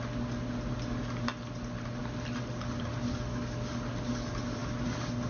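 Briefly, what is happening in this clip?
Steady low electrical hum, with a few faint taps and rustles of hands handling makeup.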